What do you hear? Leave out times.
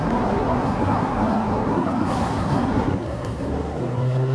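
Steady low background noise.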